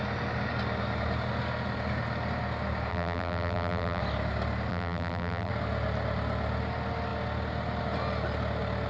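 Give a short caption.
Deutz-Fahr 80 hp tractor engine running steadily under load while pulling a Lemken Opal 090 reversible plough through the soil.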